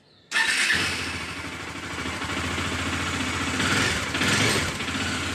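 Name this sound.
motorcycle engine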